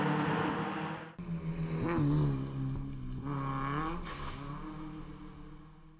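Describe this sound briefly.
Peugeot 309 GTI16 rally car's 16-valve four-cylinder engine revving hard through bends, its pitch climbing and dropping with gear changes and lifts. The sound is in several passes broken by sudden cuts.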